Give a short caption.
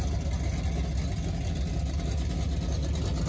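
Deep, steady engine rumble of cars cruising slowly along the street.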